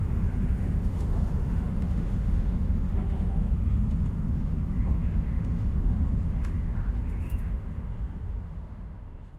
Dieselstr, Neukölln, Berlin - allotment, evening ambience
summer evening ambience at abandoned allotments, some activity in the street, voices, drone of an airplane. the area along the planned route of the A100 motorway is closed and fenced since a while, but it seems that families recently moved in here, and live under difficult conditions, no electricity, water etc.
(Sony PCM D50, DPA4060)
Deutschland, European Union, 8 July 2013, ~22:00